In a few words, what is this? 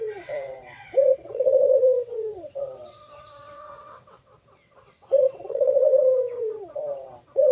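dove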